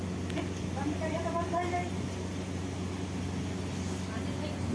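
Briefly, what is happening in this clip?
People talking and laughing over a low, steady hum.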